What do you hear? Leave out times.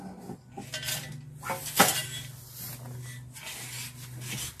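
Street-lamp head being worked loose and lifted off the top of its pole: irregular scraping, rubbing and knocking of the fitting against the pole.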